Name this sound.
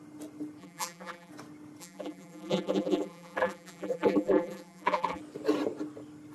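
nail gun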